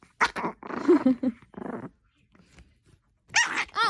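Long-haired Chihuahua barking sharply about half a second in, growling for about a second, then giving two more quick barks near the end. It is snapping at a hand that reaches toward the chew it is holding: food guarding.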